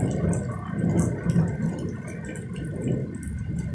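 Heavy rain falling steadily on wet paving and puddles, a continuous hiss flecked with many small drop ticks.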